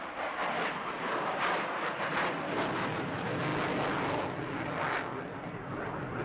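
Su-27 twin-turbofan jet fighter flying past: a loud, steady rushing jet noise with several sharp crackles through it.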